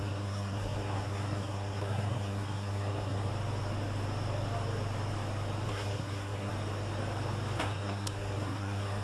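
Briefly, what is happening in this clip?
Steady low hum and airy rush of commercial kitchen ventilation, with a few faint ticks of utensils.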